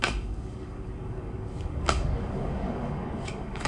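Hockey trading cards being flipped through by hand: a few sharp snaps as single cards are slid off the stack, with a soft sliding rustle between the later snaps.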